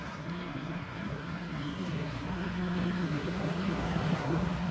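A motor engine running steadily with a low hum, getting somewhat louder from about halfway through.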